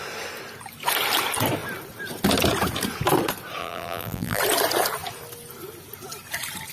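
Water splashing and sloshing against a kayak hull, in several short bursts, mixed with knocks and rattles of gear being handled on the kayak.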